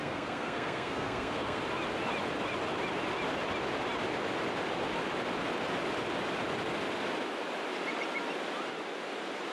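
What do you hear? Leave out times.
Ocean surf washing onto a sandy beach, a steady rushing hiss.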